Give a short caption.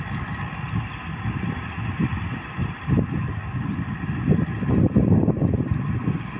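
Motor grader's diesel engine running steadily at a distance, heard as an even drone.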